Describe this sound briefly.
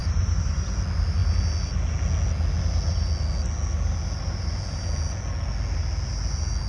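Insects chirping in a steady, regular pulsing trill, over a continuous low rumble.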